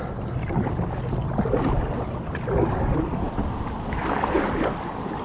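Water splashing and lapping around an inflatable kayak as it is paddled along the river, with irregular short splashes from the paddle strokes.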